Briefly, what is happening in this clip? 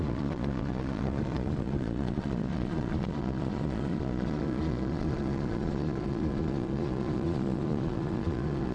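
2007 Suzuki GSX-R 600's inline-four engine running at steady cruising revs on the highway.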